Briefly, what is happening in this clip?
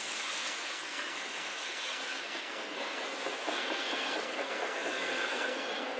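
Freight train cars rolling past, wheels clicking over the rail joints with a faint wheel squeal.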